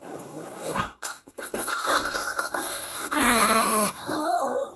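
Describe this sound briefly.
A boy gagging and retching in disgust at a mouthful of tomato.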